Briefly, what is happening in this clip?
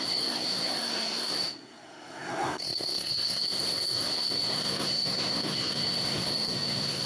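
Hilti electric chipping hammer running under load, chiseling up pebble tile and mortar from a shower floor, with a steady rapid hammering and a high motor whine.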